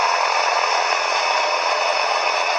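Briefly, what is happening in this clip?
Steady, rough rattling ride noise of a quad bike as picked up by an onboard camera: engine, wind and rattle blended into one harsh hiss.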